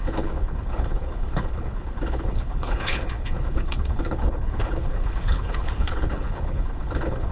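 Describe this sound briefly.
Fishing boat's engine running steadily, with irregular clicks and clanks of gear working on deck.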